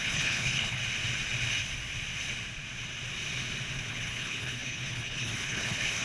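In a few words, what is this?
skis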